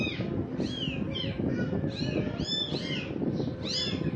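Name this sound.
kitten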